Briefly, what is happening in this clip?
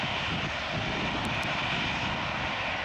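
Four-engined jet airliner's engines at takeoff thrust: a steady, dense jet noise that grows louder as the aircraft rolls down the runway, lifts off and climbs away.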